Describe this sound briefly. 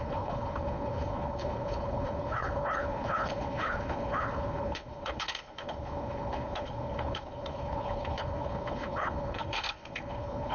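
A bird calling over and over in short runs of three or four calls, with occasional clinks and knocks of hand tools and bolts as a bell housing is bolted onto an engine block. A steady faint hum runs underneath.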